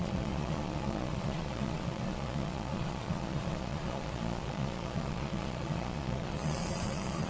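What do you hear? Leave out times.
The car ferry Aukra's MWM diesel engine running steadily as a low hum, heard from the wheelhouse.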